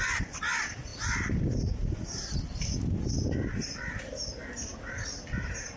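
Crows cawing in a quick repeated series, about three calls a second, pausing briefly and then going on as shorter calls. A low rumble on the microphone runs under them from about a half to three and a half seconds in.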